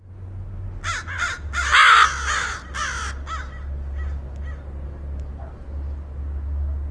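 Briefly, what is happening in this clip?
Birds calling.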